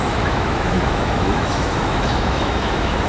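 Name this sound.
birds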